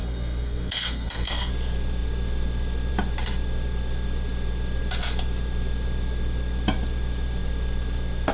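Metal utensil clinking and scraping against a stainless steel pot while green beans are served out of it: a quick cluster of three sharp clinks about a second in, then a few scattered ones, over a steady low hum.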